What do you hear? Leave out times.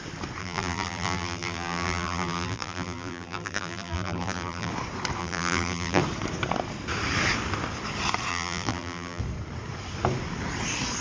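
Ice hockey skates scraping and carving the ice in repeated strokes.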